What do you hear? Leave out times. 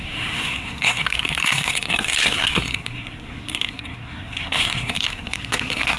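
Hands crushing and crumbling dry moulded blocks of red dirt.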